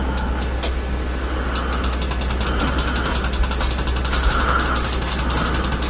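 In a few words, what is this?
mouse wheel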